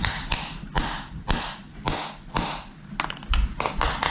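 Kitchen knife striking the thick shell of a boiled lobster claw to crack it: sharp knocks about twice a second, coming quicker and closer together near the end. The shell is solid and does not give easily.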